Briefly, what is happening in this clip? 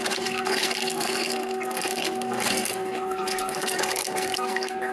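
Dog food being broken up and mixed by hand in a dog bowl.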